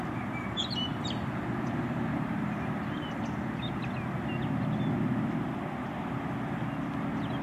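Propeller-driven aircraft flying overhead: a steady engine drone that swells a little about halfway through.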